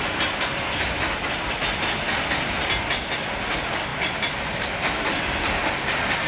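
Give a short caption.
Russian suburban electric trains (electric multiple units) running past on the tracks: a steady rumble with wheels clattering over the rail joints.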